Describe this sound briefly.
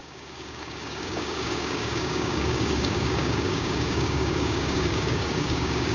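Diced tomatoes and peppers frying in a non-stick pan, a steady sizzle, with a wooden spatula stirring and knocking sharply against the pan now and then.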